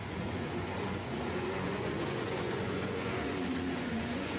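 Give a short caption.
Engines of several demolition derby cars running and revving up and down over and over, their pitch rising and falling in repeated swells over a steady engine rumble.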